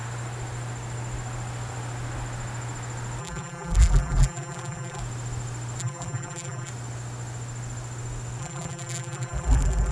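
Crickets chirring steadily in one continuous high tone, over a low steady hum. A brief low bump comes about four seconds in, and more low thumps near the end.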